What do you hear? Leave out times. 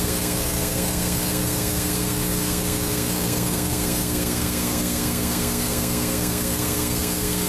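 VHS tape playing a blank stretch: a steady tape hiss with a low hum and several steady overtones above it, faint and unchanging.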